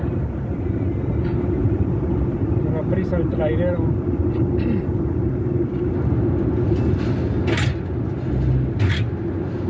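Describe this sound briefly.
Car road noise while driving on a highway: a steady low rumble of tyres and engine.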